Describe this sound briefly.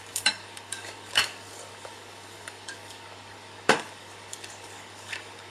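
Metal spoon clinking and scraping against stoneware bowls while scooping cooked rice, in a dozen or so irregular sharp clinks.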